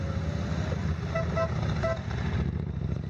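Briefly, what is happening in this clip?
A line of motorcycles riding past one after another.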